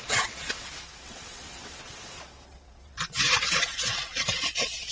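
Soft rustling and crinkling of tissue paper being unwrapped, starting with a light knock. It goes nearly silent for about two seconds, then the rustling picks up again about three seconds in.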